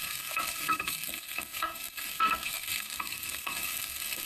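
Sliced onions sizzling in hot oil in a stainless steel pot, with a wooden spoon stirring them and scraping and knocking against the pot, the loudest knock about two and a half seconds in.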